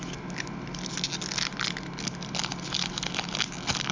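Foil wrapper of a 2012 Topps football card pack crinkling and tearing as it is worked open by hand. There is a dense, irregular crackle that gets busy about a second in.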